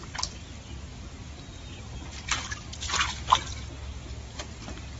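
Water dripping and splashing in a few short, scattered patches, with a sharper drip about three seconds in, over a faint steady low rumble.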